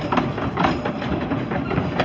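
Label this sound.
steam train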